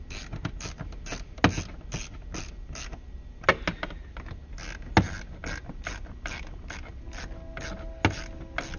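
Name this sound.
ratchet wrench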